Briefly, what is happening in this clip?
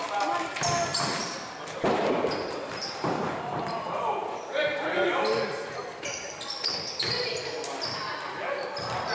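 A basketball bouncing on a hardwood gym floor during play, with players and onlookers shouting and calling out, echoing in the large hall.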